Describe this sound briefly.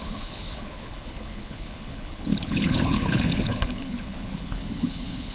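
Scuba diver breathing through a regulator underwater.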